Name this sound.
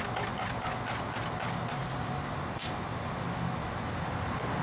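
clicks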